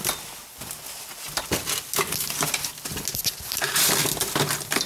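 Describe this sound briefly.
Footsteps crunching and scraping over broken brick, rubble and grit on a concrete floor in a narrow concrete passage, an irregular run of clicks and crackles that is denser at times.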